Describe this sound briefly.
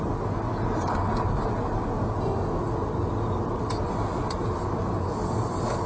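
Steady road and tyre noise of a car driving at low speed, heard inside the cabin through a dashcam microphone, with a low rumble and a few faint ticks.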